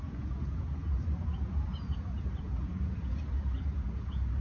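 Steady low rumble of outdoor background noise, with a few faint, short chirps of small birds scattered through the middle.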